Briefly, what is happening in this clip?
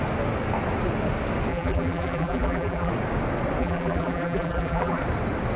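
Steady din of a large crowd of pilgrims walking and praying around the Kaaba, many voices blended together with none standing out.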